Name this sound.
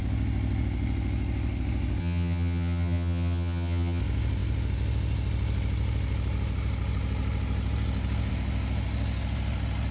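motorcycle engine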